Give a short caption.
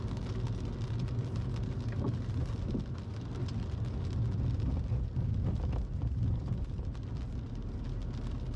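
Car driving on a wet road, heard from inside the cabin: a steady low rumble of engine and tyres under a hiss of rain, with scattered drops tapping on the windshield.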